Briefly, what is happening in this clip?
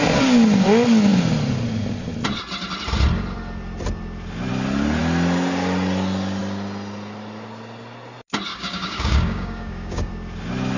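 A vehicle engine revving up and down over and over.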